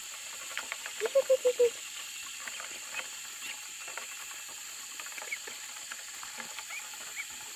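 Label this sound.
animal call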